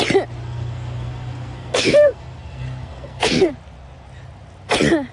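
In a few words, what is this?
sneeze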